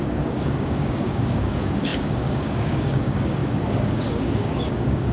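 Insects trilling steadily in a fast, even, high-pitched pulse, faint over a low outdoor rumble.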